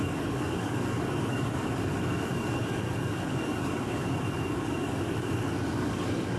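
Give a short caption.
Rubber-tyred automated people mover heard from inside the car as it runs through a tunnel: a steady rumble with a thin, steady high whine and two short hisses, as it nears a station.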